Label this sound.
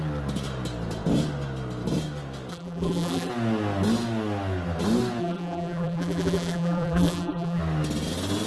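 motorcycle engine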